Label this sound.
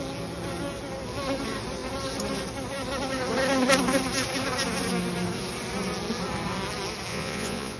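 honeybees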